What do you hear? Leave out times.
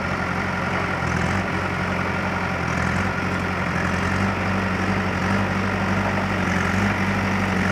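JCB backhoe loader's diesel engine working under throttle while the front bucket digs into rubble.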